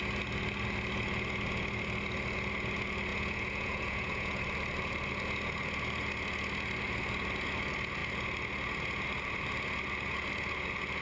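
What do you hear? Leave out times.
Steady drone of a piston trainer aircraft's radial engine and propeller with the rush of the airflow, heard from inside the cockpit.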